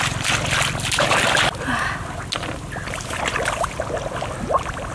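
Bare legs wading through shallow muddy water in a flooded rice field, sloshing splashes a few times a second that stop about one and a half seconds in. After that, soft water sounds with one sharp knock about two and a half seconds in.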